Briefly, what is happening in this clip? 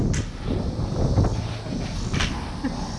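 Combat lightsabers clashing in a duel.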